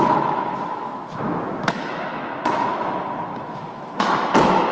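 A ball struck back and forth with tennis rackets in an enclosed squash court: about six sharp hits off the strings, walls and floor, each ringing on in the court's echo.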